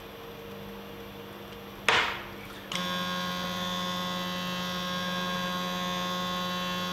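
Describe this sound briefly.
Rotary welding positioner's drive motor running the chuck very slowly.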